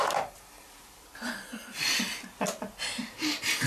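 A quick cluster of plastic clicks as an ink pad case is handled and opened on the table. After about a second of quiet, soft murmuring voices and light handling noise follow.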